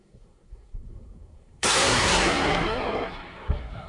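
A sudden, very loud blast of heavy weapons fire about two seconds in, overloading the recording and fading over about a second and a half, followed by a short thump near the end.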